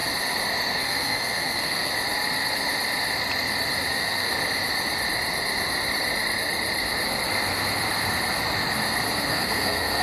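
Night chorus of crickets: a steady, unbroken high trill with several layered pitches. A faint low hum joins it about two-thirds of the way through.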